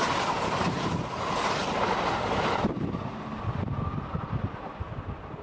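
Kintetsu 80000 series Hinotori limited express train passing close by at speed, a loud rush of rail and body noise. The rush drops off sharply about two and a half seconds in as the last car goes by, leaving wind on the microphone.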